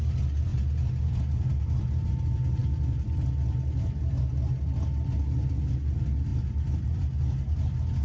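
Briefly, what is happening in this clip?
1986 Chevrolet C10 pickup's engine idling steadily with a deep, even low rumble.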